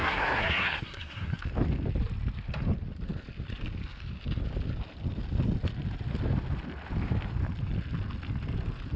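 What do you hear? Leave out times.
Wind buffeting a bicycle rider's action-camera microphone, over a constant low rumble and many small knocks from the bike jolting on a rough, stony road.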